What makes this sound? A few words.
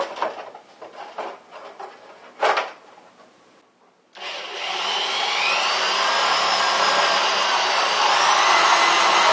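electric drill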